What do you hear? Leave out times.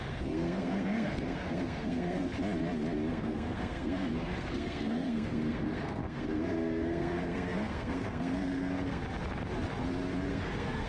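Off-road racing motorcycle engine revving up and down hard as the bike is ridden through the woods, the pitch rising and falling again and again, heard from a camera on the rider's helmet.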